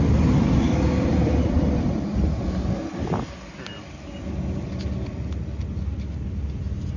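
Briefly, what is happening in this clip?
Wind buffeting the microphone.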